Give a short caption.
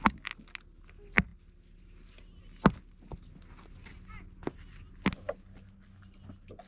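A series of sharp knocks or taps at irregular intervals, about four loud ones and several lighter ones, over a low steady background.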